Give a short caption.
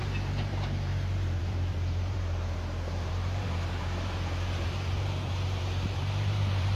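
An engine runs steadily with a low hum.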